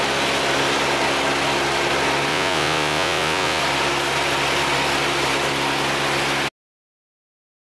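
Cabin drone of a light single-engine high-wing airplane in cruise: the piston engine and propeller run at a steady pitch, with a loud rush of air over the cabin. The sound cuts off abruptly about six and a half seconds in.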